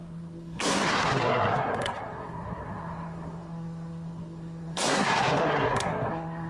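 Two shots from a Magnum Research BFR revolver chambered in .30-30 Winchester, about four seconds apart, each a sharp report that rolls away over a second or two.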